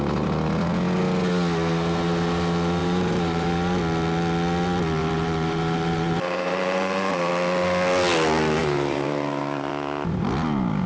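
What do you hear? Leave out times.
Racing engines run at high revs for a drag pass. Their pitch holds.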